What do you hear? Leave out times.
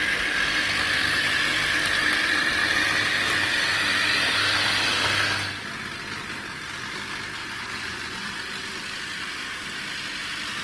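H0-scale model trams running on the layout's track: the steady whir of small electric motors and gears with wheels rattling over the rails.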